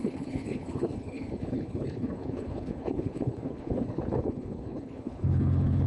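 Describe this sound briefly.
Fishing boat's engine droning steadily with a low hum.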